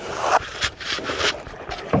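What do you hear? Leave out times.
Canoe paddle strokes: the paddle blade swishing through the water again and again, with a few short knocks and scrapes of wood against the wooden canoe.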